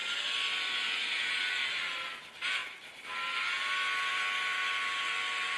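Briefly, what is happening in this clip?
Steam whistle from an HO model steam locomotive's sound decoder, two long hissy blasts with a short break between them.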